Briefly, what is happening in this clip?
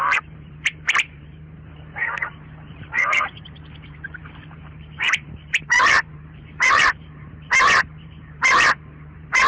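Female common quail calling.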